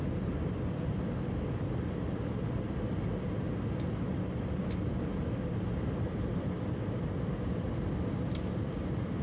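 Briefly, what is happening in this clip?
Steady in-flight cabin noise of an Airbus A319-111 heard from a window seat beside the wing: the CFM56 jet engines and the rush of air over the fuselage, with a faint steady hum.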